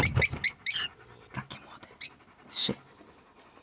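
A hand rustles in the straw of a rosy-faced lovebird nest box near the start. Over the rustling come about four short high-pitched lovebird chirps in the first second, then two more chirps a little past two and near three seconds in.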